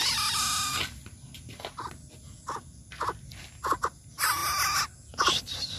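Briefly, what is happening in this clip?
Javan coucal giving harsh, noisy calls.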